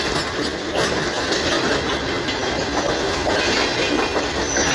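Passenger coaches of the Hazara Express rolling along the track: a steady rumble of wheels on rail with an uneven run of sharp clicks as the wheels pass over the rail joints.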